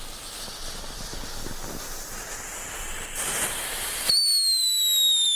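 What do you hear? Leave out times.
A novelty toy-car firework ("Pink Lady") burning with a continuous hissing spray of sparks.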